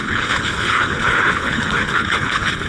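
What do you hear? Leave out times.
Rushing, crackling noise of a fully involved camper fire under a fire-hose stream.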